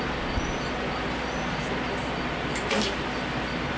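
A recurve bow shot about three seconds in, released from full draw: one short, sharp snap of the string over a faint background.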